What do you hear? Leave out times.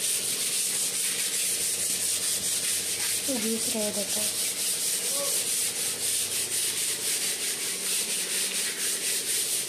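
A painter's hand tool rubbing over a plastered wall during priming, in quick continuous strokes.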